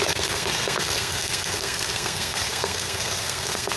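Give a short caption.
Steady rain, with rainwater running off a downspout and splashing through the mesh screen on top of a plastic rain barrel in a loud, even hiss.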